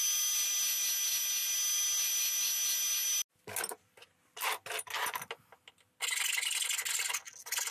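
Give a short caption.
Workshop tool noise.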